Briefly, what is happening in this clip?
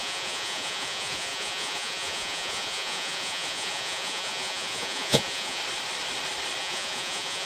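A few sharp clicks and knocks of plastic parts and a screwdriver being handled, over a steady hiss.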